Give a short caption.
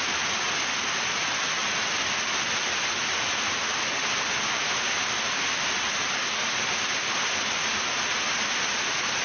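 Heavy rain pouring down steadily.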